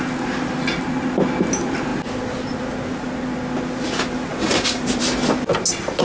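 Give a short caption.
Milk pouring from a small jug into a glass bowl over pieces of chocolate, splashing and dripping, over a faint steady hum.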